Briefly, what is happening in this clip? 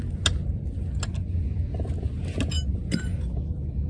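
Wrench working a cylinder-head nut loose on a Wisconsin V4 engine: a few scattered, sharp metallic clinks, two of them ringing briefly.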